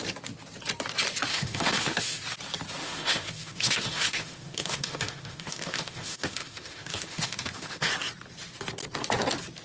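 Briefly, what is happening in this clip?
Hands crinkling and rustling packaging: a white paperboard cookie box being handled, cellophane cookie bags, and crinkle-cut shredded paper filler being spread in the box. Irregular crackles and rustles throughout.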